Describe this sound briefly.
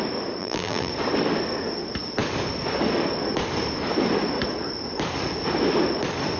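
Fireworks shells bursting in the air.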